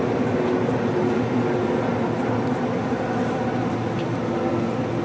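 Steady mechanical hum of nearby machinery or an idling engine, with a couple of faint clicks late on.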